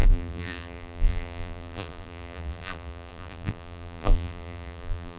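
Panini Prizm trading cards being dealt by hand onto stacks on a table: about ten irregular light taps and clicks as cards land on the piles.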